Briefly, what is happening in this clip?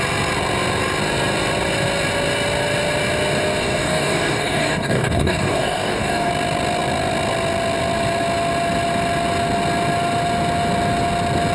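Chain-drive motorcycle riding, heard from beside the rear wheel: the engine and drivetrain run under steady road and wind noise. A whining tone climbs slowly as the bike picks up speed.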